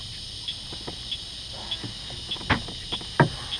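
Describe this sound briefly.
Evening insect chorus.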